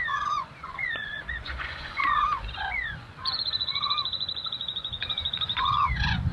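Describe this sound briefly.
Birds calling in a busy chorus. It starts faint with one rapid high trill and a few short chirps.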